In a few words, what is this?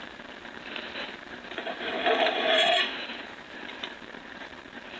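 knife on plate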